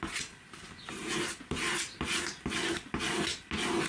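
A plastic spreader scraping and smoothing glued book paper down on a wooden board, in short rubbing strokes with sharp clicks as the tool strikes the board.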